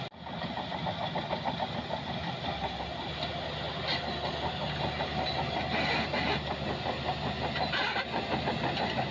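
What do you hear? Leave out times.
Shantui crawler bulldozer's diesel engine running steadily under load as the dozer pushes sand. The sound cuts out abruptly for a moment a few times.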